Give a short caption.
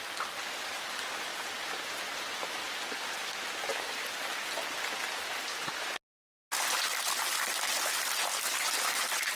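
Steady rain hissing and pattering on wet paving stones.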